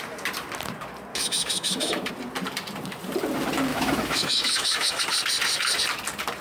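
Domestic pigeons cooing in a coop, low and soft through the middle. Then a quick run of rustling and ticking sounds through the second half.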